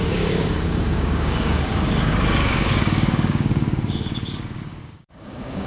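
A motor engine running up close with a steady pulsing note, swelling in the middle, then cut off abruptly about five seconds in before an engine sound starts again.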